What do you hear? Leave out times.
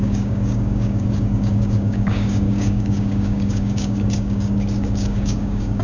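Short, irregular scratchy strokes of hand scrubbing on a dirt bike, over a steady low motor hum.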